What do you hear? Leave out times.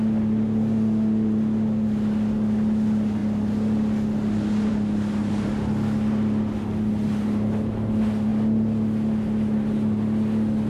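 2020 Sea-Doo Fish Pro jet ski's three-cylinder Rotax engine running at an even trolling speed of about 10 knots, a steady drone, with water rushing past the hull and wind on the microphone.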